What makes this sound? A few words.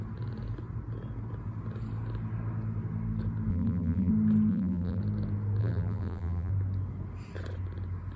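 kitten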